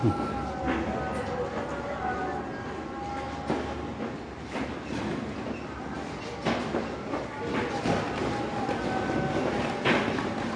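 Steady background hum of a large exhibition hall, with faint distant sounds and occasional soft knocks and thuds.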